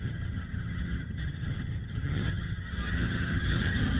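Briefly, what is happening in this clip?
1992 Polaris Indy Lite 340 snowmobile's two-stroke engine running steadily while riding, its pitch rising and falling a little with the throttle.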